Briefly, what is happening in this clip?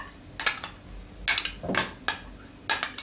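Metal spoon tapping and scraping against a small glass bowl and a ceramic bowl as crushed garlic is knocked out into the spices: a dozen or so sharp, irregular clinks.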